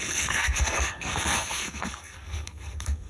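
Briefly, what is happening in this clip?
A sheet of paper rustling and rubbing as hands handle it and smooth it flat on carpet, with a few sharp crackles of the paper.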